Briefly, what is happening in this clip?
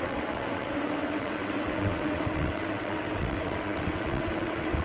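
Metal lathe cutting along a long, slender threaded metal shaft held between chuck and tailstock centre. Steady machine noise with a tone that slowly rises in pitch.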